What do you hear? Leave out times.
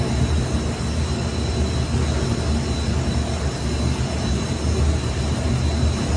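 Steady whir of the cooling fans in running rack-mounted servers, a low rumble with a thin high whine above it.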